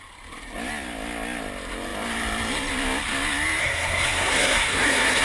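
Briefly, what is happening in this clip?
KTM 300 two-stroke enduro motorcycle engine, heard from the rider's helmet.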